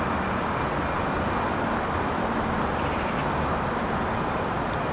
Merrick Park, Bournemouth, UK - golf at Merrick Park
20 September 2012